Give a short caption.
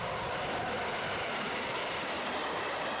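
A freight train of container wagons hauled by an SBB Cargo Re 482 electric locomotive passing.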